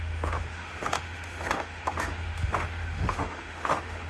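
Footsteps on a wooden slat boardwalk, a hollow knock about twice a second as someone walks at a steady pace.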